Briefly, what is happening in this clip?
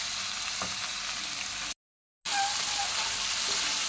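Goat meat pieces with tomato sizzling steadily in hot oil in a non-stick frying pan while a spatula stirs them, with a few faint spatula clicks.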